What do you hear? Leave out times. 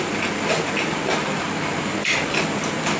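Close eating sounds of a person eating rice and egg curry by hand: scattered wet clicks and smacks of chewing and of fingers working the rice.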